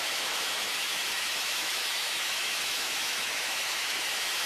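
Loud, steady hiss-like noise of a hovering search-and-rescue helicopter on the crew's audio recording, with faint steady high tones running through it.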